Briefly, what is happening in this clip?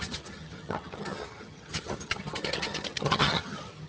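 Footsteps crunching and scraping on a rocky, icy trail, irregular, with light metallic clinking mixed in.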